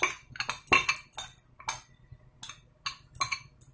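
A metal spoon scraping and tapping against a glass bowl in an irregular run of short clinks and scrapes. It is scraping the last of the whisked curd-and-oil mixture out of the bowl.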